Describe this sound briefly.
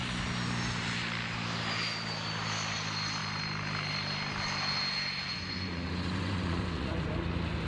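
Military turbine helicopter running close by, a steady rotor and engine drone with a high turbine whine.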